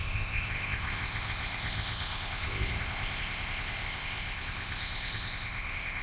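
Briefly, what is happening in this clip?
Porter-Cable dual-action polisher with a foam pad running steadily as it spreads wax over a car's hood. Its motor whine dips and rises slightly in pitch over a steady low hum.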